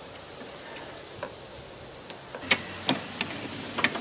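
Sharp metallic clicks of a hand tool working a fitting on a van's AC accumulator: about six irregular clicks in the last two seconds.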